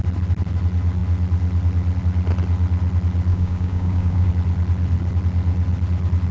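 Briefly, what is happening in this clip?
Loud, steady low hum with a fast buzzing flutter.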